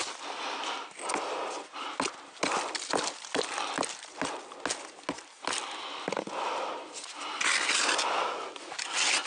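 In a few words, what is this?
pick hammer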